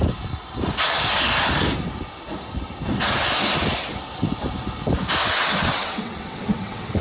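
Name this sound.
steam locomotive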